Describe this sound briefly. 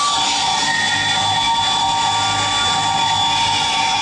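Die grinder with a burr running at a high, steady whine as it grinds corroded, porous cast aluminium-silicon alloy out of an engine cover, clearing the pores before welding.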